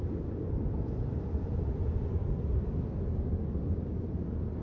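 Jet engines of a Boeing 737-800 (CFM56-7B turbofans) at takeoff thrust, a steady low rumble as the airliner climbs away after departure.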